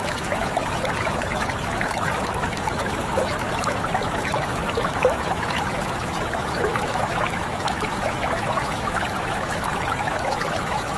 A small stream in the forest of Sauclières. This is a very quiet place.